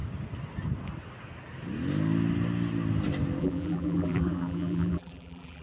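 A motor vehicle's engine: its pitch picks up briefly about two seconds in, then it runs steadily and cuts off abruptly about a second before the end.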